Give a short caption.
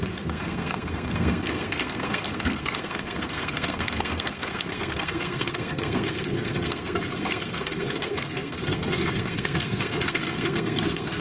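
Steady rain from a thunderstorm.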